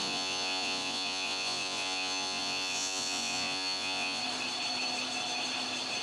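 Steady machine-shop din from machinery running: several steady high whines over a constant noise, with a fast regular pulsing tone and a brief hiss about two and a half seconds in.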